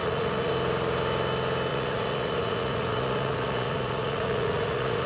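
Tractor diesel engines running at a steady, unchanging pitch.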